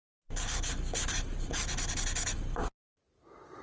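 A pen writing: quick scratchy strokes for about two and a half seconds, ending with a short squeak.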